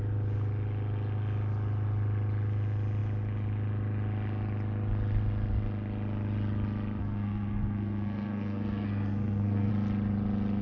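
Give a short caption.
Propeller engine of a Bagalini Colombo homebuilt light aircraft droning in flight, a steady hum that grows gradually louder as it comes closer.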